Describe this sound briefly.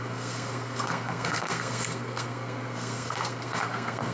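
Plastic photocard sleeves and binder pages being handled and turned: short rustles, crinkles and small clicks that come in about six brief clusters, over a steady low hum.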